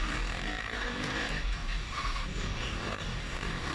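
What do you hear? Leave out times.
Motocross dirt bike engine heard from the rider's onboard camera, revving up and easing off again and again as it accelerates and changes gear, over a steady low wind rumble on the microphone.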